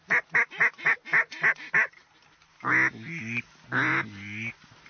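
Duck-like quacking: a quick, evenly spaced run of about nine short quacks, then two long drawn-out quacks about three and four seconds in.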